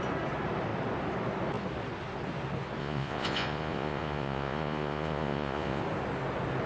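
Steady background hiss with one short, sharp click about three seconds in, as an aluminium speed square is set down against a wooden board.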